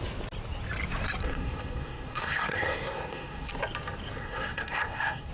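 A metal ladle scraping and clinking against an aluminium cooking pot as boiled meat is lifted out, a few separate scrapes and sharp clinks.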